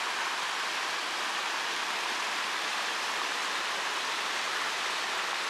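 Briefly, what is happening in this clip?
River rapids.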